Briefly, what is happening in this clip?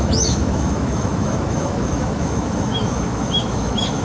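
Birds chirping on and off in short high notes.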